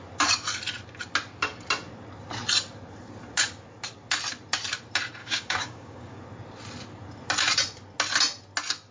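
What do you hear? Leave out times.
Metal spoon scraping and clinking against a metal tray while scooping roasted eggplant flesh out of the charred skins: irregular clicks and scrapes.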